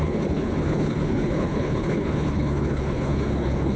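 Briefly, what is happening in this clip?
Single-engine propeller airplane's engine and propeller droning steadily, heard from inside the cockpit.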